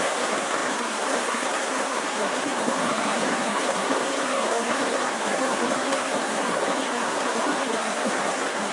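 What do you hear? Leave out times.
Small rocky mountain stream rushing steadily over stones and little cascades.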